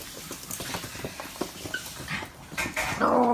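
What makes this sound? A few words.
dog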